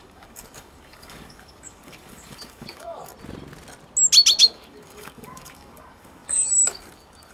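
Great tits calling: a quick run of four or five sharp high notes about four seconds in, then one long thin high note near the end, with light clicks and taps of the birds on the wooden feeder in between.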